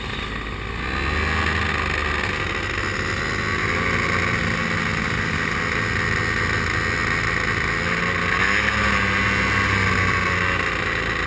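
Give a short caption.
Paramotor engine and propeller running in flight.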